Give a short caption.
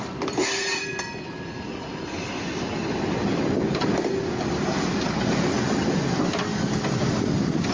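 Two-cylinder DR class 50 steam locomotive moving slowly past at close range.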